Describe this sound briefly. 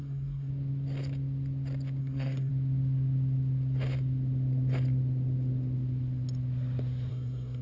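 A steady low droning tone that slowly sinks in pitch.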